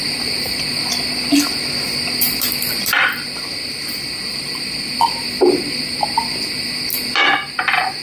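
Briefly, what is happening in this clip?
Close-miked eating of mutton biryani by hand: soft chewing, wet mouth clicks and the light taps of fingers gathering rice on the plate, as many short clicks scattered throughout. Behind them runs a steady, high cricket-like chirring.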